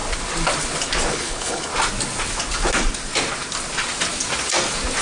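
Irregular sharp clicks and knocks, about six in all, with light rustling over a low room rumble: handling and movement noise in a meeting room.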